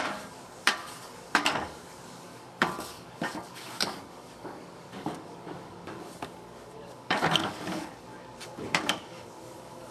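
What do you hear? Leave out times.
Baking tools and dishes knocking and clinking on a hard work surface: irregular sharp taps, some bunched in quick clusters.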